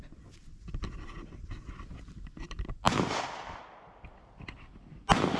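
Two gunshots about two seconds apart, each cracking sharply and then echoing away slowly off the range berms.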